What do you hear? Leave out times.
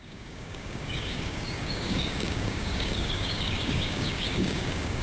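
Small birds singing in the open, a string of short chirps and trills over a steady outdoor hiss.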